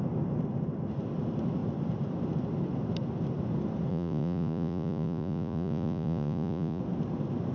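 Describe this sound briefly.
Jet airliner cabin noise in cruise flight: a loud, steady rush of engine and airflow noise heard inside the passenger cabin.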